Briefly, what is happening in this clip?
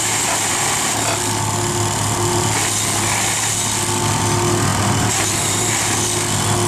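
Railway ballast tamping machine at work: its engine running while the hydraulic tamping tines vibrate and are driven into the ballast beneath the ties, a continuous loud, buzzing, jackhammer-like clatter.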